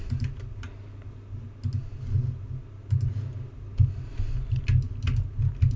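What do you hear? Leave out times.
Typing on a computer keyboard, with scattered mouse clicks.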